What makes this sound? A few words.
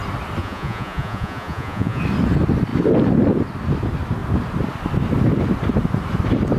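train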